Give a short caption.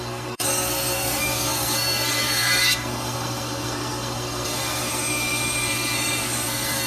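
Grizzly jointer running while walnut strips are pushed across its cutterhead to plane off old polyurethane finish. A steady machine hum that changes abruptly a few times.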